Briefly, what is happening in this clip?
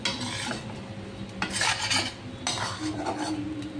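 Chopped chicken intestines sizzling in a nonstick frying pan while a spatula stirs and scrapes them in repeated irregular strokes.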